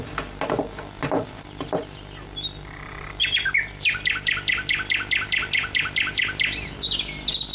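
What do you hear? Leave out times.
Birdsong: scattered sharp chirps.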